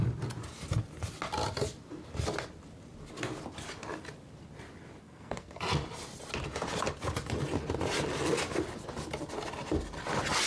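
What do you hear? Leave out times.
Printed cardboard of a paper-craft kit being folded, slid and pressed into place by hand: irregular rustling and scraping of card with scattered small clicks and taps, louder in a couple of stretches.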